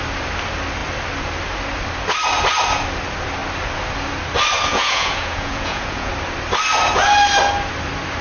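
Three short bursts of hissing, each carrying a thin whistling tone, over a steady low hum.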